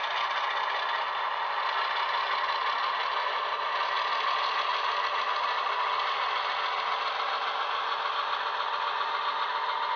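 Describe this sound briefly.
Several NSWGR 48 class diesel locomotives accelerating.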